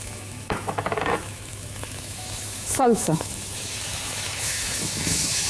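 Chopped onion, garlic and parsley sizzling in a little oil in a wok, with a single sharp tap just under a second in. The sizzle grows louder near the end.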